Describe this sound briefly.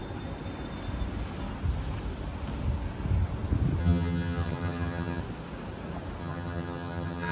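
Road traffic at a city intersection: cars and scooters going by.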